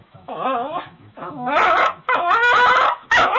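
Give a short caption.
Small shaggy dog "singing".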